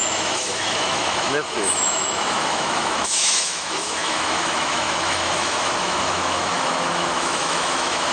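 Street traffic noise with a large vehicle's engine running. A short, loud hiss comes about three seconds in.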